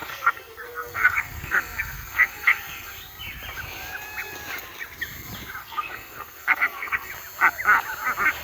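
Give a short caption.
A flock of domestic ducks quacking, many short quacks in quick overlapping runs, thinning out briefly now and then.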